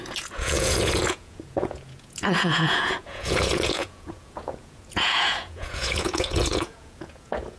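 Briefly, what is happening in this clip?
Close-miked eating sounds: dal (lentil soup) slurped straight from a small steel bowl in a run of separate slurps, with chewing and swallowing in between.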